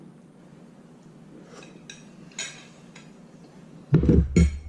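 Fork clicking and scraping against a dinner plate a few times. About four seconds in come two loud, dull thumps.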